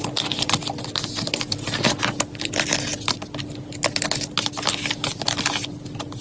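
Photocards and paper placeholder cards being slid out of and into clear plastic binder sleeves: light crinkling of the plastic with many quick, small clicks and taps of the cards.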